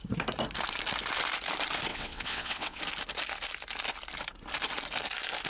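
Thin clear plastic packaging bags crinkling and rustling in the hands as they are cut open with a small knife and a wristwatch is unwrapped from them, with irregular small crackles throughout.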